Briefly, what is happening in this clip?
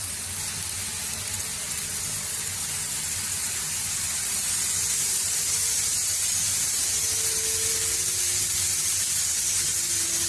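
N gauge model trains running on curved track: a steady hiss of wheels and motors with faint whining tones that glide up and down.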